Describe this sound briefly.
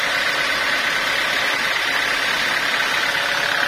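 Band sawmill running steadily, its blade cutting lengthwise through a log of red hardwood.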